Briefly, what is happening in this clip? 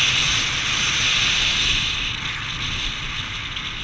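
Snowboard sliding and carving on packed groomed snow: a steady hiss of the board scraping the snow, mixed with wind on the microphone.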